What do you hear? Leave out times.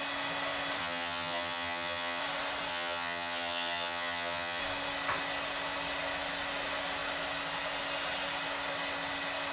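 Steady whir of a small blower or fan motor, running without a break, with a constant low hum under it.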